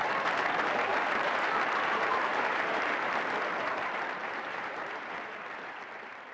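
Applause from a crowd, starting abruptly and fading out over the last few seconds.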